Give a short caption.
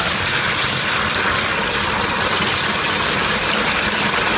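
Chicken karahi masala frying in oil in a non-stick pan over a raised flame, a steady sizzle as it is stirred with a spatula.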